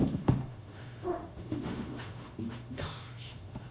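Trading-card pack wrapper being handled and torn open by hand: two sharp crackles near the start, then quieter scattered rustling.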